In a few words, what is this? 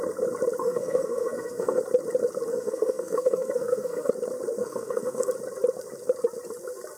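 scuba regulator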